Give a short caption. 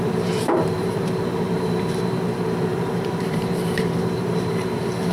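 Objects being handled by hand: scattered knocks and clicks.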